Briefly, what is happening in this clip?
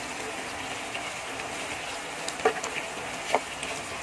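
Cubed pork, potatoes, carrots and sliced hot dogs sizzling in a frying pan as they are stirred with a wooden spatula.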